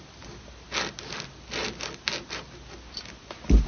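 Handling noise: soft rubbing and rustling with scattered faint clicks, and one brief low thump near the end.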